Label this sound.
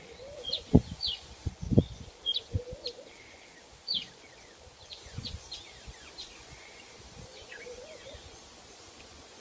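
bird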